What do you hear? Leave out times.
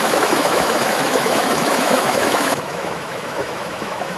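Small rocky creek rushing and splashing over stones and little cascades.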